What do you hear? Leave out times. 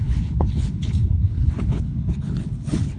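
Wind rumbling on the microphone, with a few small taps and scrapes as a toddler climbs a plastic playground climbing wall.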